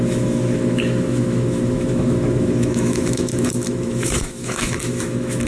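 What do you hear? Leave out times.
Plastic binder pocket pages crinkling and rustling as a page of trading-card sleeves is handled and turned.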